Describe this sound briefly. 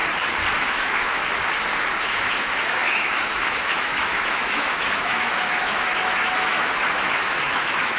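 Audience applauding steadily in a concert hall.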